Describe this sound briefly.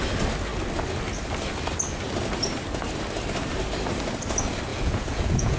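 Pram wheels rolling over brick paving: a steady low rumble with occasional knocks, and faint, very high short chirps scattered throughout.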